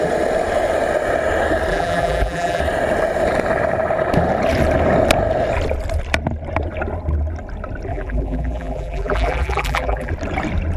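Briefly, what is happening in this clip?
Water rushing and gurgling around an action camera towed underwater on a trolling line, over a steady low drone.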